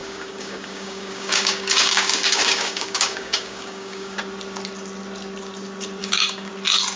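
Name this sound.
chip bag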